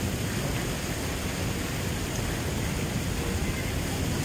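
Steady rain falling: an even, unbroken hiss that is heaviest low down.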